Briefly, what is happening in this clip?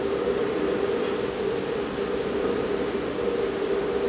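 Steady hum of N-gauge model trains running on the layout: electric motors whirring and wheels rolling over the track.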